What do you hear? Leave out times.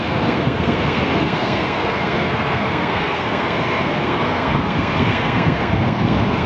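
A Boeing 737-800's twin CFM56-7B turbofan engines in flight as the airliner flies away in a banking turn: a steady jet roar.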